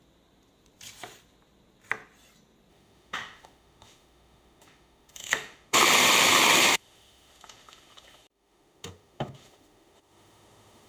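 A kitchen knife striking a wooden cutting board in four separate chops, then about a second of loud steady rushing noise that cuts off suddenly, and two more knocks.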